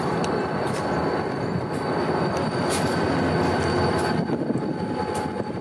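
Diesel freight locomotives running as they approach along the track, a steady rumble with scattered sharp clicks and a thin steady high whine.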